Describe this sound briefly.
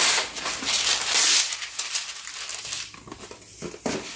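Wax paper pulled off its roll and torn across the box's cutting edge.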